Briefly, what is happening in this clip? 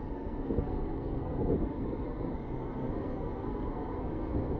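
Honda Monkey 125's single-cylinder engine running steadily on the move, with even road and wind noise.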